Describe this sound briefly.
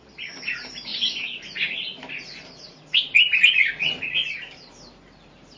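Red-whiskered bulbul singing.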